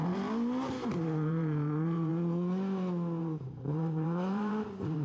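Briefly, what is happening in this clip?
Tuned rear-wheel-drive Volvo rally car engines revving hard. The pitch climbs and drops again and again through gear changes and lifts.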